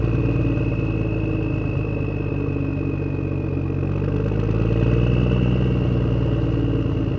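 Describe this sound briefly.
Small electric motor of a homemade toy tractor running as it drives across sand: a steady high whine that rises slightly in pitch over a low rumble.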